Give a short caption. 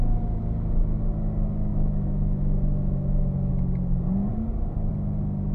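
Corvette V8 heard from inside the cabin, its note dropping as the car slows off the throttle.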